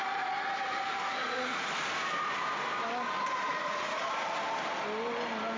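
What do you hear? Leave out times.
Ice hockey play: skate blades carving and scraping on the rink ice as players skate and stop, with players' and spectators' voices calling out over the top.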